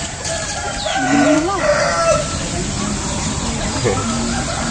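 A rooster crowing faintly, once, about a second in, a wavering call lasting roughly a second over quiet background.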